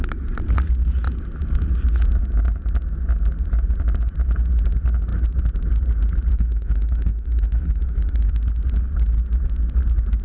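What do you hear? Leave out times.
Cozy Mk4's rear-mounted pusher piston engine running steadily at low power while the plane taxis, heard from inside the cockpit as a deep, continuous rumble.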